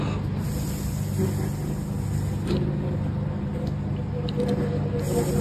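Steady low background rumble with a faint hum, unchanging.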